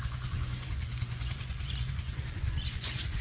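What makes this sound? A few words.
rooster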